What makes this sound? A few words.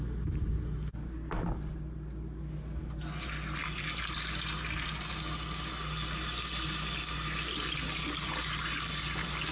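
faucet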